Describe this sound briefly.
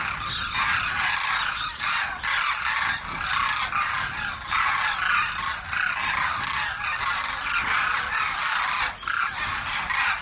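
A large flock of demoiselle cranes calling together, a dense, continuous chorus of honking calls.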